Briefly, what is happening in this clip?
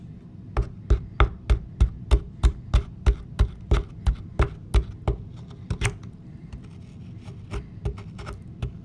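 A small digging tool chipping and scraping at a water-softened dig-kit block in a glass dish.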